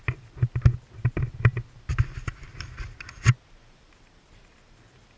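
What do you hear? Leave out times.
Knocks, thumps and rustling on an action camera's microphone as the camera is jostled and moved.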